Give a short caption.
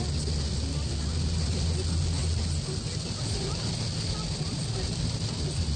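Steady road noise heard inside a Dodge Charger driving through heavy rain: a low rumble of the car at speed under a constant hiss of tyres on the flooded road and rain on the windscreen.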